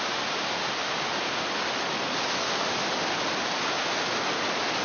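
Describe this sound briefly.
Ocean surf breaking and washing up a sandy shore: a loud, steady rush of water.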